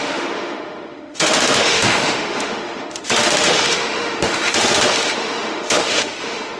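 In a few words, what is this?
machine gun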